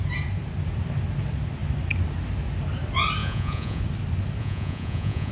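A dog eating rice from a plastic plate, with a sharp click about one and a half seconds in, over a steady low rumble. A short high chirp comes about three seconds in.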